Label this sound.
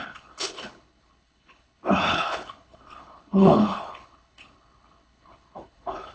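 human voice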